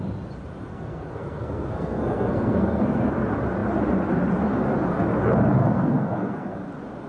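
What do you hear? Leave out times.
Jet noise from the JF-17 Thunder's single Klimov RD-93 afterburning turbofan as the fighter flies display manoeuvres.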